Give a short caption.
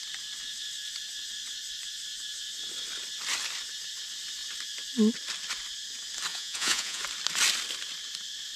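Steady chorus of forest insects, a high continuous shrill, with a few short crackling rustles of dry leaf litter.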